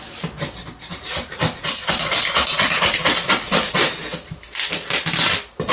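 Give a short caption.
Hand scraping at a wall beside a door frame with a metal scraper.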